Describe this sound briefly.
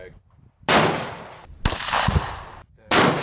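A rapid edited series of about ten heavy rifle shots from a TrackingPoint precision-guided bolt-action rifle, each trailing off in an echo. Several are joined by the ringing clang of bullets striking steel plate targets.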